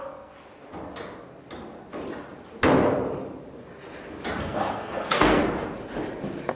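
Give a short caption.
Classroom door banging shut.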